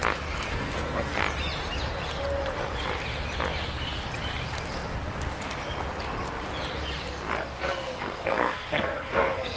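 A flock of flamingos calling together: a constant gabble of overlapping honks and grunts, with a burst of louder honking in the last few seconds, the noise of a group courtship display.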